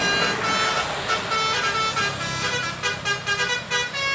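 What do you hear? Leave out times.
Telolet bus horns playing quick multi-tone tunes.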